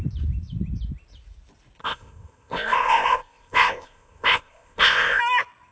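A dog barking in short, loud barks, six of them in the second half, the longest one wavering in pitch; a low rustling rumble comes first.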